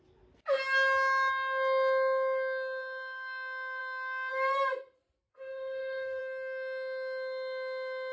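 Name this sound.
conch shell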